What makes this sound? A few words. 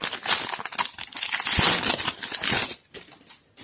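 booster pack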